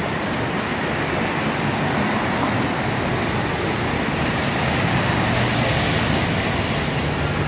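Steady city street traffic noise, with a low engine hum growing louder over the last few seconds.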